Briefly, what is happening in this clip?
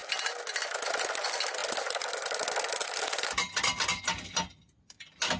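Socket ratchet clicking on an exhaust flange bolt: a few single clicks.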